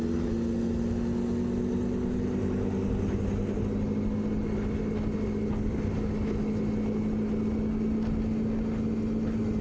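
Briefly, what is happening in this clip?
Motorcycle engine running at a steady cruise under heavy wind and road noise.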